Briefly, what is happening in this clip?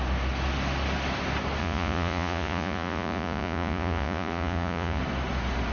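Shacman dump truck's diesel engine running with the tipper raised.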